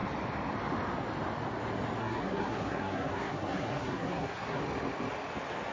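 Steady rushing outdoor noise of road traffic with wind buffeting the microphone.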